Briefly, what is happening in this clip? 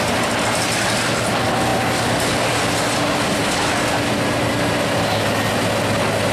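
John Deere 330C LC excavator's diesel engine and hydraulics running steadily under load while its bucket tears down a building's steel roof framing, with metal clanking and scraping and debris clattering down.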